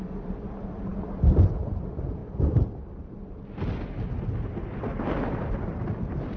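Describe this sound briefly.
Thunderstorm.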